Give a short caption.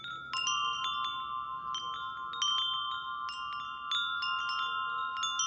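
Wind chimes ringing, struck again and again with the notes hanging on and overlapping.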